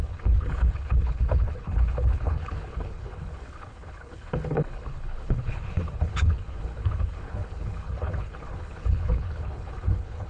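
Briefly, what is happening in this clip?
Water washing and lapping against a kayak's hull on a moving river, with an uneven, gusty low rumble of wind buffeting the action camera's microphone.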